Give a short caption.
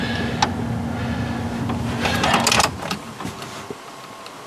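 A new Dorman blend door actuator in a Ford F-150 dash whirring as it drives the temperature blend door, a sign that the replacement actuator is working.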